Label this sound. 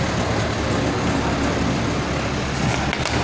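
backhoe loader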